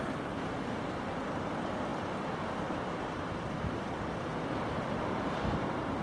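Steady rumble and hiss of railway station background noise, without distinct events.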